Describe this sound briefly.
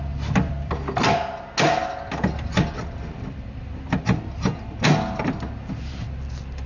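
About a dozen irregular knocks and clicks, some with a short metallic ring, over a steady low hum.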